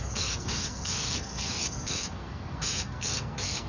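Aerosol can of furniture polish spraying in a quick series of short hissing bursts, about a dozen in four seconds.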